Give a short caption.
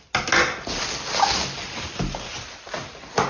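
Plastic bags and bubble wrap crinkling and rustling as ceramic plates and bowls are unwrapped, with a few sharp clinks and knocks of the dishes being handled.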